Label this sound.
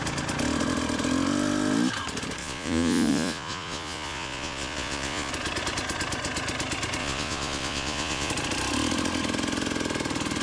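motorcycle engine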